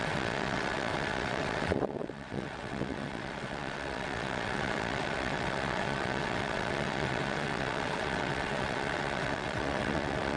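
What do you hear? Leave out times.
Heavy vehicle engine idling steadily.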